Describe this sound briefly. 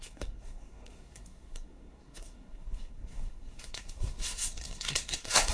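Trading cards and a clear plastic card sleeve being handled: scattered light clicks and rustles.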